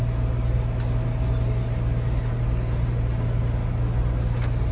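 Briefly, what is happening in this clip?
Steady low drone of a Class A motorhome's engine and road noise heard inside the cab while it drives slowly.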